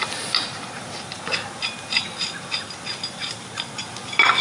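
Light metallic clicks and clinks as the water pump pulley of a 2.4 MultiAir engine is worked by hand off its hub, with a louder clatter of clinks near the end as it comes free.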